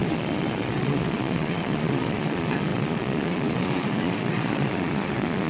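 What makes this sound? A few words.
electric train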